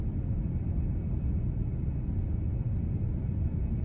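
Steady low rumble of airliner cabin noise, engines and airflow heard from inside the passenger cabin during the landing approach, with a faint steady high whine above it.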